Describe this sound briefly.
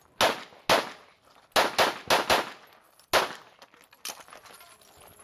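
Pistol fire during a practical shooting stage run.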